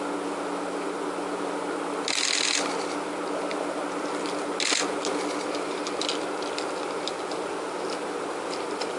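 Two short bursts of rapid camera shutter clicks, about two and a half seconds apart, over a steady low hum, with faint scattered ticks afterwards.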